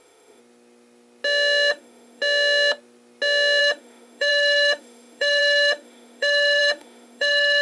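Emerson RES5245 clock radio's alarm going off: seven high-pitched beeps, about one a second, each about half a second long, followed by a few short clicks.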